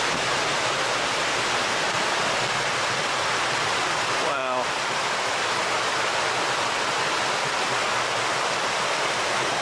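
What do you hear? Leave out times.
Rocky creek rushing over small rapids and cascades: a steady, loud rush of water.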